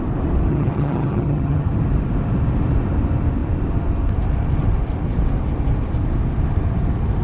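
Royal Enfield Classic 350's single-cylinder engine running steadily at road speed, with wind rushing over the microphone.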